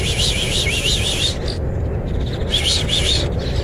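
A small bird singing a fast run of short, high chirps, breaking off about halfway through and starting again for a moment later on, over a steady low rumble.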